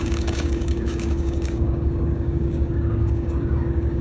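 A hot pan of raw pork mesentery in vinegar and water on a stovetop: light crackling and ticking over a steady mechanical hum with a low rumble.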